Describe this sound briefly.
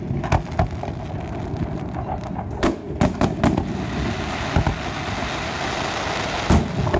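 Fireworks display: aerial shells bursting with sharp bangs, several in quick succession, over a continuous hiss and crackle of burning stars.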